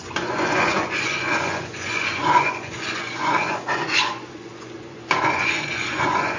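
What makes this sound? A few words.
spatula stirring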